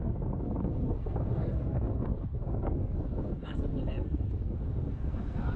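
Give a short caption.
Strong wind buffeting the microphone over small waves washing up the beach around the boat.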